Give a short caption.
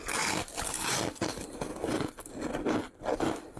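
Freezer frost being bitten and chewed and scraped out of a plastic tub with the fingers.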